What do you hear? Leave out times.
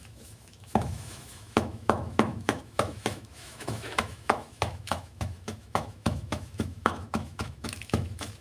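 Wooden pestle pounding powdered gym chalk in a bowl.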